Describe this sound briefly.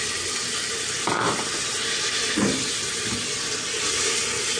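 Diced onion and green pepper sizzling steadily in hot oil in an aluminium pressure-cooker pot while being stirred with a spoon. A few short knocks of spoon and bowl against the pot break in.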